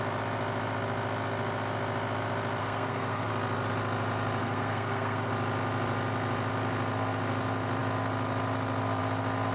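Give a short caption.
Microwave oven cooling-fan motor running on the bench: a steady electrical hum with a whir.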